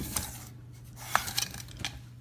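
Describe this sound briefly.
Plastic drinking straw batted about by a cat on a tile floor and against a door: irregular light clicks, taps and scrapes.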